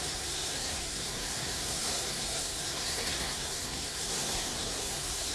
Chatsworth, UK - Emperor Fountain ...
Emperor Fountain ... Chatsworth House ... gravity fed fountain ... the column moves even under the slightest breeze so the plume falls on rocks at the base or open water ... or both ... lavalier mics clipped to sandwich box ... voices and background noises ...
2 November, 14:00